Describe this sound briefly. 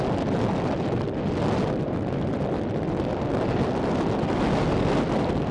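Strong wind, hard enough to drive sand along the beach, buffeting the microphone with a loud, steady rumble.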